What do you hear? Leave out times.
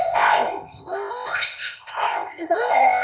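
A baby laughing: a string of high-pitched laughs and squeals, each swooping up and down in pitch, with short breaks between them.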